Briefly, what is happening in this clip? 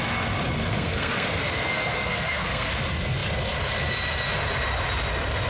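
Jet engines of an Airbus A300 freighter running on its landing rollout: a steady loud jet noise with a high whine that slowly drops in pitch.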